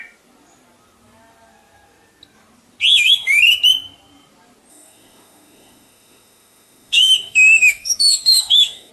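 Male orange-headed thrush singing: two loud phrases of clear whistled notes with quick up-and-down slurs, one about three seconds in and one near the end, after a faint short phrase at the start.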